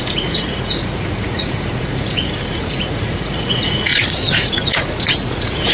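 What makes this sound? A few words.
bird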